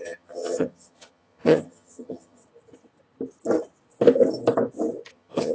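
Hands pulling paracord through a beaded paracord collar on paper: irregular rustles, scrapes and light clicks of handling.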